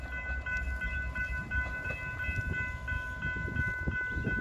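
Railroad grade-crossing bell ringing with steady high tones while the receding Norfolk Southern research train's low rumble fades out about two seconds in.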